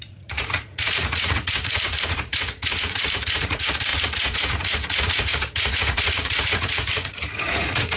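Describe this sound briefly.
Rapid manual typing on a 1958 Adler Special typewriter: fast runs of sharp key strikes broken by a few short pauses.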